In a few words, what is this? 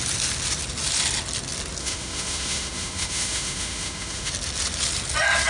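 rooster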